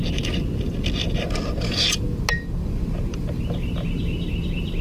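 A smooth fox terrier scraping and rustling through dirt and dry leaves close to the camera while rooting out a snake, with a single sharp knock about two and a half seconds in.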